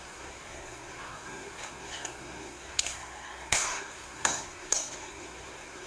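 A cooking utensil stirring sliced okra in a wok, knocking and scraping against the pan: a few light clicks, then several sharper knocks between about two and a half and five seconds in, the loudest about three and a half seconds in, over a faint steady hiss.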